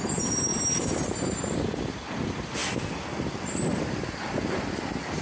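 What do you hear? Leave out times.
City street traffic rumbling past.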